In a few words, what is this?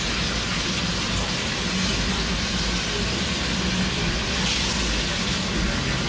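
frying food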